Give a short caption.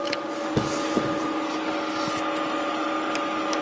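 Sony 3LCD projector running.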